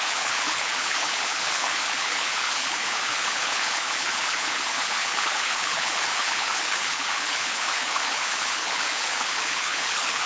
Conjunction between Chat To River & Lotus Stream, Maclehose Trail Sec., Tai Lam, Hong Kong - Conjunction between Chat To River & Lotus Stream
The recording is taken at a junction of the stream, Chat To River which is named for having 7 bridge constructed across as ""Chat"" is seven in Chinese, and Lotus Stream which is named for the stream from Lin Fa Shan (Lotus Hill) to the Tai Lam Chung Reservoir. You can listen to the soundscape of running water alongside some bird callings.
七渡河溪流建有有七條石橋橫跨連接路徑故而命名，蓮花石澗則起源自蓮花山流入大欖水塘，這點位於兩條水流的交匯點。你可以聽到流水伴著鳥鳴的聲景。
#Water, #Stream, #Bird